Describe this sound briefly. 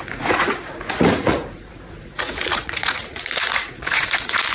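Packaging rustling and crinkling as snack packets are moved about in a cardboard box and a plastic-wrapped biscuit pack is lifted out.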